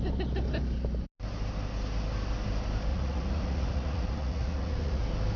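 Camper bus's engine and road noise heard from inside the cabin while driving: a steady low rumble with a faint steady whine above it. The sound cuts out briefly about a second in, then carries on.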